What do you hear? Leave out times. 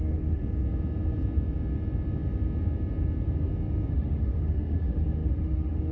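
Airbus A320 jet engines and airflow heard from a window seat inside the cabin during the climb after takeoff: a steady low rumble with several steady whining tones above it.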